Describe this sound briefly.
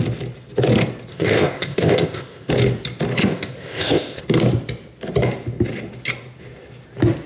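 The plastic cover knob on a Stonecho mini electric chainsaw being turned by hand to screw the side cover down over the bar and chain, clicking irregularly as it turns.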